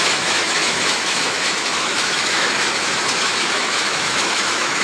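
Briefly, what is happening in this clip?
Steady, dense clatter of many power looms running together in a weaving hall.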